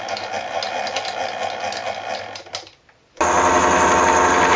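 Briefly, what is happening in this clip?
Vertical milling machine running steadily, its dovetail cutter cutting into a mild steel block: a constant motor and spindle whine over the noise of the cut.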